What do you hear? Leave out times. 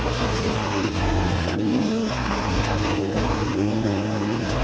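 Fantic XE 300 two-stroke enduro motorcycle engine revving up and down with the throttle.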